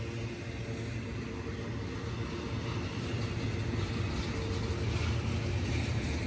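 Double-stack intermodal well cars rolling past on steel rails, a steady low rumble of wheels on track that grows louder about halfway through, with some higher-pitched wheel noise near the end.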